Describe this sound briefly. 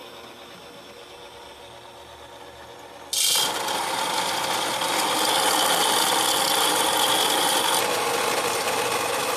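Electric coffee grinder grinding whole coffee beans.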